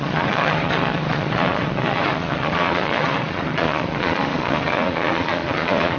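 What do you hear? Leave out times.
Doosan crawler excavators chipping felled oil palm trunks: a dense, irregular crunching and clattering as the buckets chop the fibrous trunks, with the excavators' diesel engines running.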